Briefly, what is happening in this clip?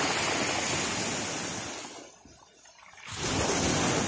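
Sea waves breaking against a stone seawall and washing over a pebble shore, a continuous rush of surf that swells and ebbs with each wave.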